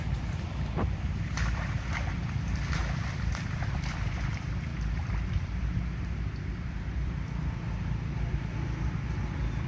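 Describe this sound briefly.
Steady low rumble of wind buffeting the microphone.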